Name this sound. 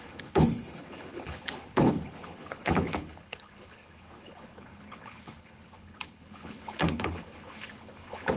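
kayak paddle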